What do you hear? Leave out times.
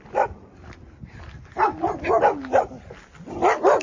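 Chained dogs barking: one bark.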